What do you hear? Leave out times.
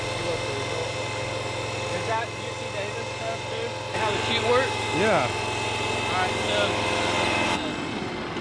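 Small engine of a truck-mounted hydraulic power unit for a squeeze chute, running steadily at a constant speed, with voices talking over it.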